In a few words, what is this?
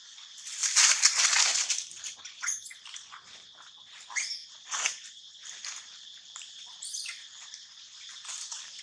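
leaf rustle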